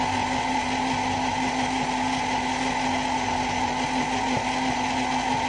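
Electric countertop blender running steadily, its motor humming evenly as it blends a milk, ice cream and banana shake.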